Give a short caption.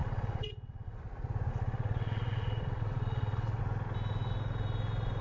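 Yamaha FZ25's single-cylinder engine running as the motorcycle rides through a junction.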